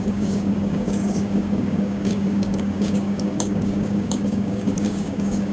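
Eating sounds: soft squishes and small scattered clicks from fingers mixing rice and curry on steel plates, and from chewing, over a steady low hum.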